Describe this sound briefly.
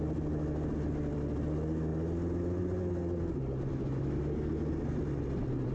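Yamaha Blaster ATV's two-stroke single-cylinder engine under way, its pitch rising and falling again and again with the throttle.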